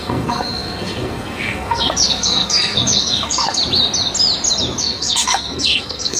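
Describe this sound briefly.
Caged budgerigars chirping and warbling in fast, chattering runs that come and go several times, with scattered sharp clicks among them.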